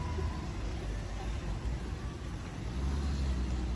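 Street traffic with a car engine's low hum, which becomes steadier and stronger about three seconds in.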